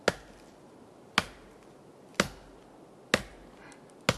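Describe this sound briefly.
Varusteleka Skrama bush knife chopping dead wood.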